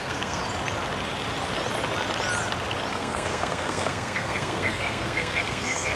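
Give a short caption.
Steady outdoor background hiss with short, high bird chirps scattered throughout.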